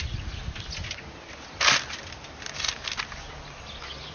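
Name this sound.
paper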